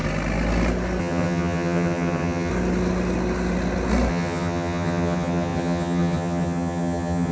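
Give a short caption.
Caterpillar D9 bulldozer's diesel engine revving up and down several times with loud bursts of throttle, while its exhaust stack blows dark smoke.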